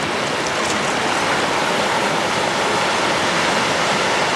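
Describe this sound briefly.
Steady rushing noise of wind and water.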